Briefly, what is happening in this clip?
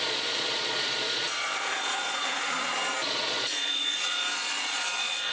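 Table saw cutting a stair riser board to size: one continuous cut, with a steady motor whine under the noise of the blade in the wood.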